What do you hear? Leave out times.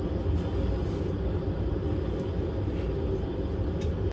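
Steady low rumbling hum with no distinct events.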